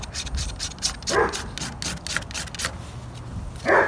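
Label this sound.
sharpener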